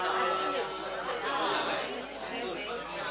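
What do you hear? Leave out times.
Several people talking and exclaiming over one another at once.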